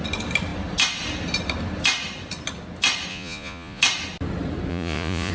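A hand tool taps the metal head of a wire-insulation extruder four times, about a second apart, each strike sharp with a brief metallic ring. A few lighter clicks fall between the strikes, over the steady low hum of the running extruder.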